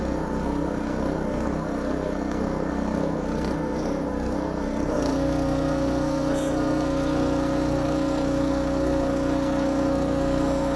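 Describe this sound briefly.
A jet wash (pressure washer) running steadily.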